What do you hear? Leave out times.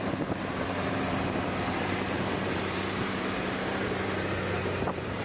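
Case IH Puma tractor's diesel engine pulling a plough, running steadily under load.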